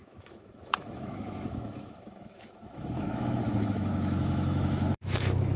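Mitsubishi SUV's engine running steadily at low revs, faint at first, then loud and close from about halfway. A short sharp click comes about half a second in, and near the end there is a momentary dropout followed by a rush of handling or wind noise on the microphone.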